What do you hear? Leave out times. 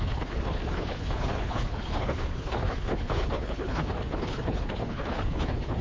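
Loud, steady wind buffeting the microphone of a camera on a windsurfing rig moving fast across choppy water.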